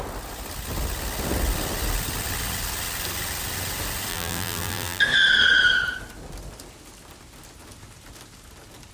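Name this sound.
thunder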